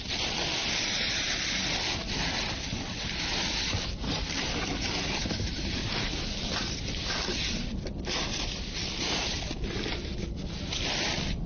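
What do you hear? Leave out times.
Continuous rustling and scraping close to the microphone, from the phone being handled and brushed through grass, broken by many brief dips.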